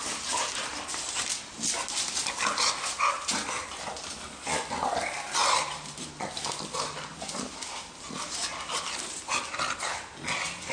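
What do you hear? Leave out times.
Two chow-type dogs play-fighting, a dense, irregular run of short mouthy vocal noises and scuffles.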